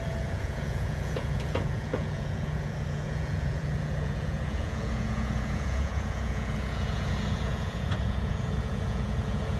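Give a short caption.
Diesel engines of a tracked excavator and a farm tractor running steadily while the excavator digs wet sediment and loads it into a tipping trailer; the engine note shifts up and down as the excavator works, with a couple of short knocks.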